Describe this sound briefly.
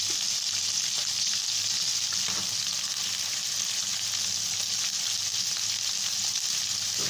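Chicken and mixed vegetables (cabbage, capsicum, carrot, potato) frying in a pan: a steady sizzle with faint scattered crackles.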